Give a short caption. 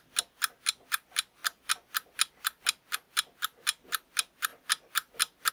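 Alarm clock ticking.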